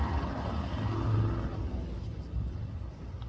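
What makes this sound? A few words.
engine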